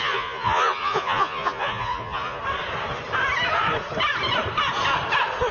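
Many birds calling over each other without a break: short overlapping calls, many of them falling in pitch.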